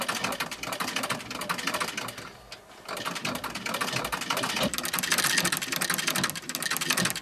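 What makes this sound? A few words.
sewing machine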